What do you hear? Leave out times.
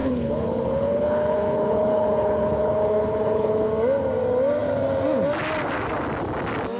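Two sport motorcycles revving at a drag strip start line, engines blipping up and down.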